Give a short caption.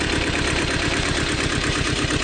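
1980 Ford 1200 compact tractor's three-cylinder diesel engine running steadily at low speed with an even, rhythmic firing beat as the tractor creeps forward in low range.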